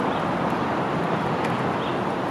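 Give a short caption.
Steady outdoor background rumble with faint, distant bird chirps and a few soft, high clicks scattered through it.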